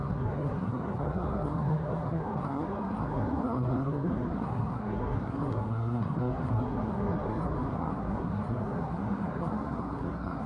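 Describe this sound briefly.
Steady city road traffic: a continuous wash of engine and tyre noise with no single event standing out.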